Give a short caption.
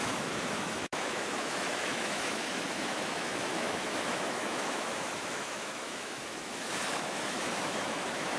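Small Gulf of Mexico waves breaking and washing up a shelly sand beach.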